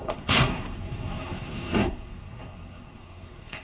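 A white painted door being pulled open by its knob: a sharp clunk about half a second in, then about a second and a half of dragging noise that ends in a second knock.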